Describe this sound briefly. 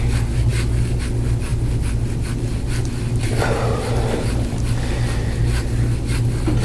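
Gua sha scraping tool rubbing along the skin of a calf in repeated strokes, faint over a steady low hum.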